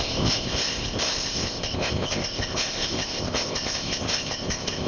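A procession drum ensemble of shoulder-slung barrel drums beaten in a fast, dense, unbroken rhythm, with cymbals ringing over it.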